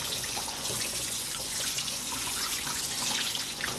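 Kitchen faucet spray running steadily onto blackberries in a stainless steel mesh colander: an even rush of water.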